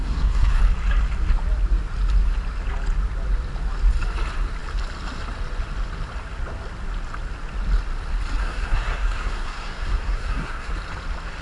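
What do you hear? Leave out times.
River water rushing and splashing around a kayak as it is paddled, with a low wind rumble on the action camera's microphone.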